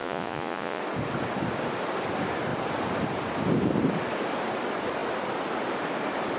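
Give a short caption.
Shallow river water running over a gravel and cobble bed, a steady rushing hiss.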